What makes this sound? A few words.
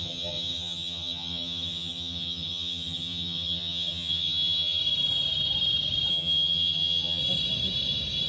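insect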